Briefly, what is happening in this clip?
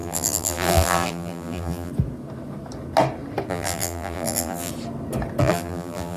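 Typing on a Logitech G213 rubber-dome keyboard whose keys have been lubed.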